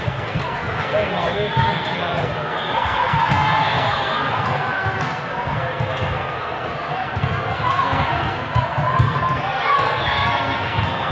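Volleyball game sounds in a busy hall: balls being struck and bouncing on the court amid the steady chatter and calls of players and spectators, with short high tones now and then.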